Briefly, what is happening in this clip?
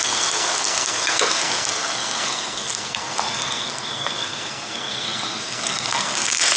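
Flat iron steak sizzling as it sears on a wire grill grate over hot coals.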